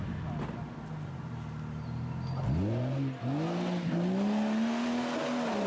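Jeep Cherokee XJ engine running steadily at low revs, then revved up under load about two and a half seconds in: a short rise, then a long climb that holds and starts to fall away near the end, as the 4x4 crawls up a muddy off-road slope.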